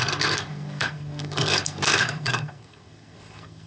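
Steel-core crossover inductors buzzing and rattling as crosstalk from the neighbouring coil magnetizes them: a steady low hum with scattered sharp clicks, the hum dying away about two and a half seconds in.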